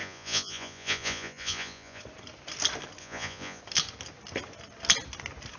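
Footsteps on a gritty asphalt lane at a steady walking pace, about two crisp, scuffing steps a second.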